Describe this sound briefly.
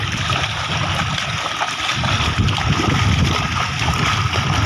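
Hooves of a pair of yoked bullocks and a wooden plough splashing and sloshing through flooded, muddy field water as they walk steadily, with irregular uneven splashes.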